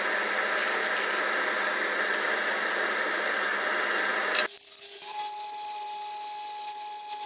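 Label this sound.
welder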